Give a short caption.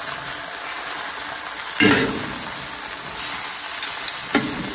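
Tortillas and shredded beef sizzling on a Blackstone flat-top griddle.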